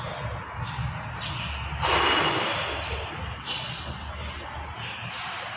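Birds chirping: a string of short, high calls that each fall in pitch, repeating every half second or so. A louder burst of noise about one and a half seconds in, over a low rumble that fades out about four and a half seconds in.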